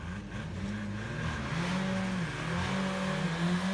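Two tuned 1.9 TDI four-cylinder turbodiesel cars revving hard and pulling away from a standing start. The engine pitch climbs and drops several times, and the sound grows louder.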